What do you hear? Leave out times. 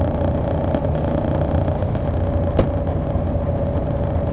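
A 2002 MCI D4000 coach's Detroit Diesel Series 60 engine heard from on board the bus.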